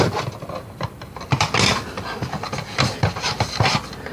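Plastic torch casing being handled and pulled apart: one sharp click a little under two seconds in, then a few softer clicks and light scraping.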